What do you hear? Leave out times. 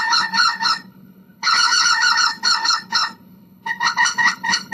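Greater white-fronted goose ('speck') calling.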